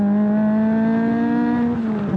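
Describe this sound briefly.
Exhaust of a Honda K20 four-cylinder engine swapped into a Civic EJ9, heard while driving. The engine note holds or sags slowly and steps down sharply several times.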